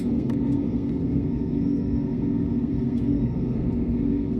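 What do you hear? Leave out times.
Cabin noise of an Airbus A321neo taxiing after landing, its Pratt & Whitney PW1100G geared turbofans at idle giving a steady rumble with a low hum. A few light clicks sound over it.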